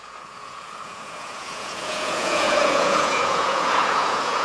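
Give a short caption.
Passenger train of RRR regional coaches hauled by a BB 22200 electric locomotive passing close by.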